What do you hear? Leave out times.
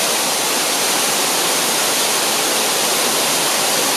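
Steady rushing of Syphon Falls, a waterfall, gradually growing a little louder.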